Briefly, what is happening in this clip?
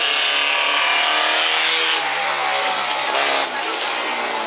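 Rallycross car engine revving hard, its pitch climbing and dropping again and again as the car is driven around the track.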